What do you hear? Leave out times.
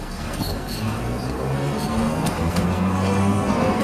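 Old 570-type streetcar pulling away and gathering speed: its motors and gearing whine, stepping up in pitch as it accelerates.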